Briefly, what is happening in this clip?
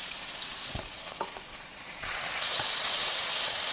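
Beef smash burger patties sizzling in a smoking-hot stainless steel pan, with a plastic spatula scraping under them to lift the browned crust, making a few light taps.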